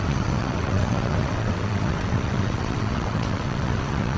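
Steady low outdoor background rumble.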